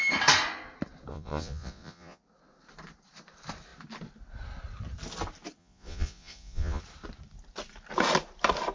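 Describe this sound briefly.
Irregular knocks, thuds and rustling as a person walks about and handles gear.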